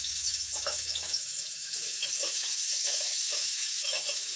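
Sliced onions sizzling as they fry in hot oil in a pot, a steady hiss with scattered short clicks.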